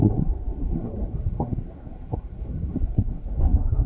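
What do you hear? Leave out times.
Underwater sound from an action camera held just below the surface: a loud, muffled low rumble of water moving against the housing, with scattered small clicks.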